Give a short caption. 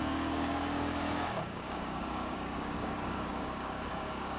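A small vehicle's engine running steadily while travelling along a dirt road, its note shifting a few times with speed.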